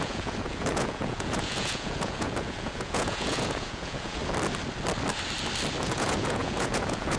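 Loud wind buffeting the microphone in irregular gusts, over water rushing and splashing along the hull of a sailboat under way.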